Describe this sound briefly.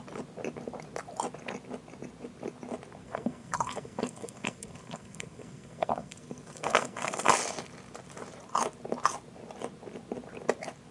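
Bites into deep-fried curry bread, its crisp breadcrumb crust crunching.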